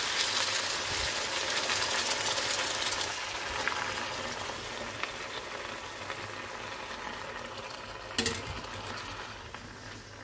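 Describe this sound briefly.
Rice and chopped onions in oil and water bubbling and sizzling in a hot frying pan.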